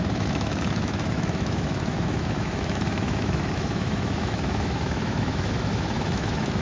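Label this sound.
boat engine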